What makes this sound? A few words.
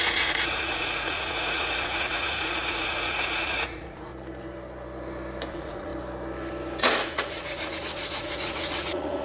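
welding arc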